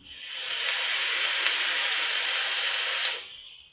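A long hit drawn through a Vandy Vape Bonza rebuildable dripping atomizer: a steady hiss of air pulled past the firing coils. It lasts about three seconds and tails off shortly before the end.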